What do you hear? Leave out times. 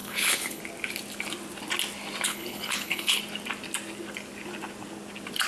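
Close-miked eating: biting kernels off a sauce-dipped corn on the cob and chewing, with many short crisp clicks. A steady low hum runs underneath.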